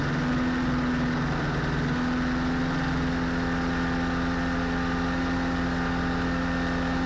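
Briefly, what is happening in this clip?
Rotax 503 two-cylinder two-stroke engine idling with the propeller turning.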